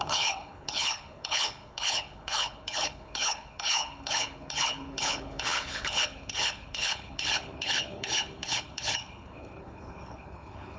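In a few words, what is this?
file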